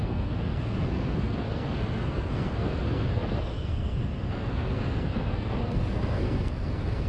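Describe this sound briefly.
Steady wind rush buffeting the microphone on a moving Kymco KRV 180 scooter, with the scooter's engine running underneath.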